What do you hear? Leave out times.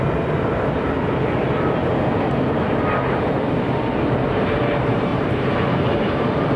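Boeing 777 turbofan engines running.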